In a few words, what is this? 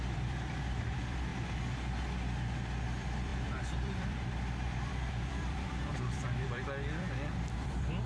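vehicle engine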